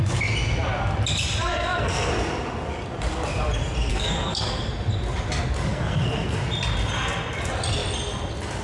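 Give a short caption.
Badminton rally: sharp racket strikes on the shuttlecock at irregular intervals, with footfalls on the wooden court and background voices, echoing in a large sports hall.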